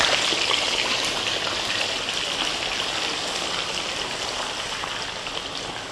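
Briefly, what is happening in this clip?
Hot oil sizzling hard around a steamed beef patty just dropped into a wok for deep-frying.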